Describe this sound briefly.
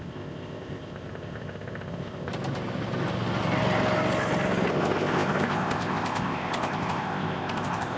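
A miniature-gauge passenger train, double-headed by a petrol-hydraulic locomotive and a 2-4-2 steam locomotive, approaching and growing steadily louder.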